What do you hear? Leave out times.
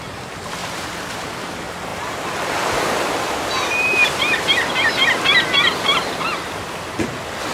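Ocean surf washing onto a beach.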